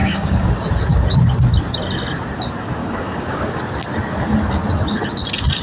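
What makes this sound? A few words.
bird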